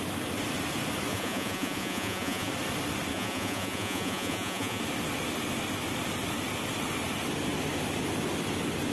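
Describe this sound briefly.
Rice mill machinery running steadily: an even, dense mechanical noise of motors, rollers and grain moving through the mill.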